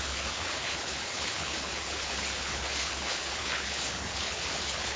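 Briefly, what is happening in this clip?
Heavy rain falling steadily on a paved courtyard and potted plants, with runoff pouring off the roof edge.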